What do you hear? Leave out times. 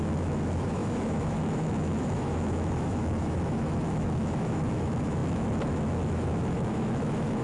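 Boat engine running steadily at speed, loud and close.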